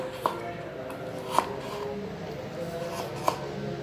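Kitchen knife slicing fresh peeled turmeric root on a wooden cutting board: a few sharp knocks of the blade on the board at uneven intervals, about four in all.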